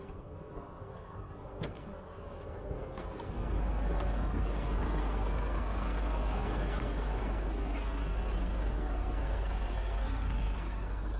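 Mercedes Actros truck's diesel engine idling, heard from outside the cab. About three and a half seconds in it becomes louder, with a steady deep rumble. A few light clicks and knocks come before that.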